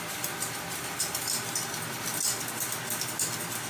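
Wire whisk ticking and scraping against a metal saucepan while whisking white sauce: quick, irregular light clicks, several a second.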